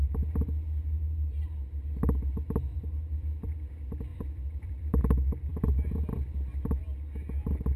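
Small boat under way: a steady low rumble with irregular knocks and slaps, the hull meeting the waves.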